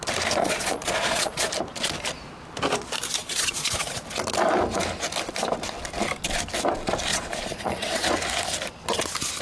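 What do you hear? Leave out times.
Paper or cardboard being handled.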